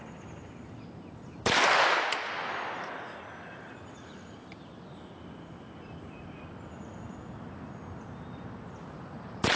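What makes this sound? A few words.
rifle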